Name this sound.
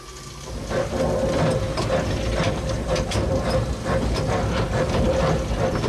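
steam locomotive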